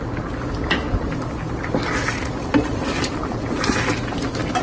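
Thick snake gourd and moong dal kootu simmering in a stainless steel pan, bubbling softly, with a few light clicks and a wooden spatula stirring it and scraping the pan.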